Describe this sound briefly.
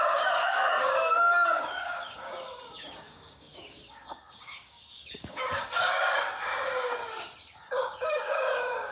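Aseel roosters crowing again and again.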